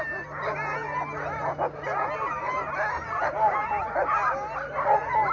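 A large crowd of sled dogs barking and yelping at once, a dense, continuous overlapping din. The dogs are excited as the teams are hooked up to their lines before the race start.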